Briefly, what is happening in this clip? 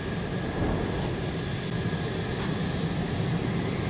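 F-16 jet engine running at idle on the flightline: a steady rumble with a high steady whine over it.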